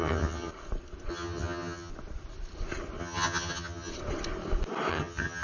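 Wind rumbling on the microphone, with a few sharp clicks and knocks from handling a plastic cooler and its lid. The rumble drops away about four and a half seconds in, and a cluster of clicks follows.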